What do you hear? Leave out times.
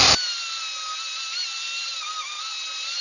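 Angle grinder with an abrasive disc grinding rust off a steel hatchet head: a steady, dense grinding noise.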